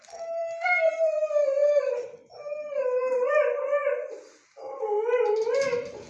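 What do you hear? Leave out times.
A dog whining in about four long, howl-like cries, one after another, the later ones wavering up and down in pitch.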